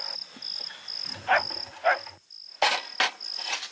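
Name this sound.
cricket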